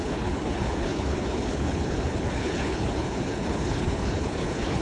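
Steady rush of fast, churning water, with splashing from people wading and playing in it.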